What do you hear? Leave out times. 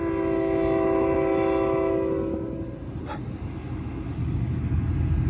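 BNSF diesel locomotives' multi-chime air horn sounding the grade-crossing signal: long, long, short, long blasts.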